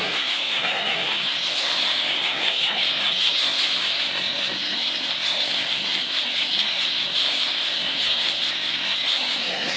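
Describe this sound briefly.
A drum mixer turning, its wet load tumbling and scraping against the drum in a steady hiss with scattered clicks.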